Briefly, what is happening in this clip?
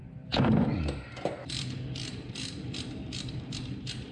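Ratchet wrench loosening the engine oil drain plug of a Can-Am Spyder F3T.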